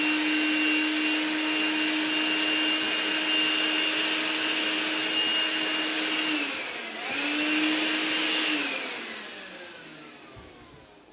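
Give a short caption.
Milwaukee M12 Fuel brushless hammer drill drilling into brick in hammer mode.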